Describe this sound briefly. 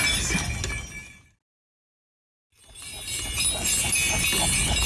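Metal harness hardware jingling and clinking in a quick, even rhythm as a St Bernard trots, pulling a dog sulky along asphalt, with a low rolling rumble from the cart underneath and a thin high ring.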